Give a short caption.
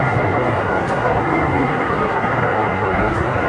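Kintetsu 2410 series electric train heard from aboard its motor car MoHa 2413 while running between stations. A steady rumble of wheels on rail, with a few faint whining tones held over it and occasional light ticks.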